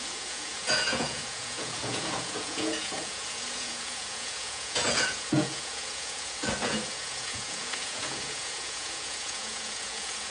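Ground beef sizzling steadily as it browns in a pot, with a few sharp clanks of metal kitchenware, the loudest about five seconds in.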